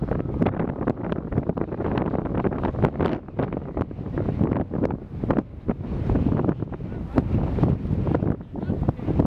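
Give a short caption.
Wind buffeting the phone's microphone: a loud, gusty, irregular rumble.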